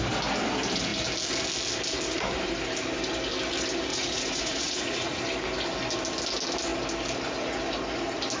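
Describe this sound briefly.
Flood coolant splashing and pouring inside a Fadal CNC mill's enclosure, surging at times, over the machine's steady hum.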